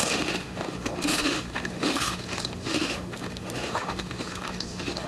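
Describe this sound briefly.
A person chewing toast topped with hard-boiled egg.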